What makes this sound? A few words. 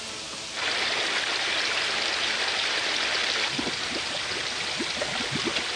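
rain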